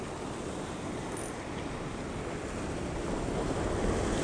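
Sea surf washing and breaking against the rocks below, with wind buffeting the microphone. The rush swells a little toward the end.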